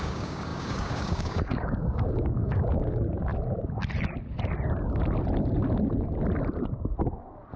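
Rushing river whitewater with heavy wind buffeting on the action-camera microphone, broken by many short, sharp splashes. The rush drops briefly near the end.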